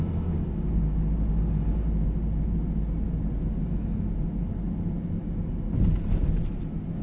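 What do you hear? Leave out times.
Steady road and engine rumble inside a moving car's cabin.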